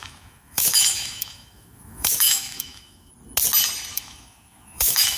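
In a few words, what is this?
pistol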